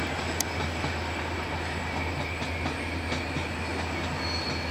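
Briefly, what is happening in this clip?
Diesel locomotive hauling a passenger train, its engine a steady low drone.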